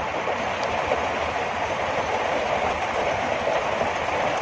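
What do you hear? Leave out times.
A steady, even hiss of background noise with no speech, with a couple of very faint ticks.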